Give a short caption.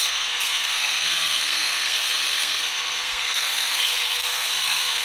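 Power tool grinding metal: a steady, unbroken hiss with a faint steady whine beneath it.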